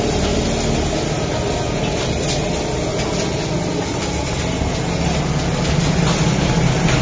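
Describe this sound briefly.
Steady hissing background noise with a low hum underneath.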